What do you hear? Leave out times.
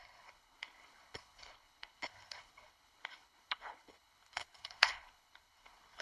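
Curved carving knife slicing shavings from a wooden beam: about twenty short, crisp cuts at irregular intervals, with faint scraping between them.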